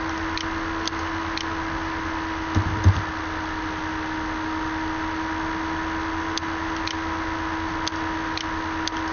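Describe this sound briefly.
Scattered clicks of a computer mouse and keyboard keys in small clusters, over a steady electrical hum and hiss, with a few soft low thumps.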